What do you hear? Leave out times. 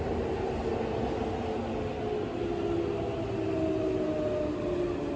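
Keihan 7200 series train's Toyo Denki GTO VVVF inverter and traction motors whining as the train brakes into a station, heard inside the car over the rumble of the wheels on the rails. Several tones slowly fall in pitch as the train slows.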